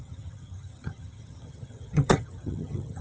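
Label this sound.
Lego bricks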